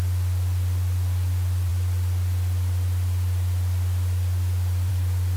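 A single steady, low pure tone that holds one pitch without change, a meditation drone under the relaxation practice.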